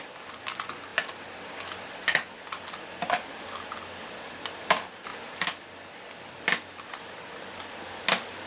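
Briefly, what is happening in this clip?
Lipstick and lip gloss tubes clicking and tapping as they are set one by one into a makeup organizer.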